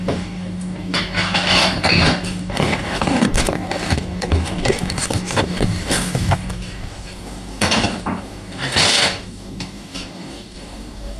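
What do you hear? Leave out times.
Kitchen clatter: dishes, utensils and containers being handled and set down, with sharp knocks and clinks scattered irregularly through, over a steady low hum.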